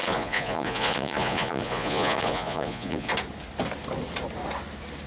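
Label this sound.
sailboat rigging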